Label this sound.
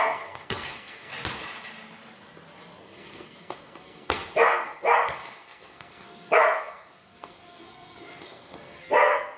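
dog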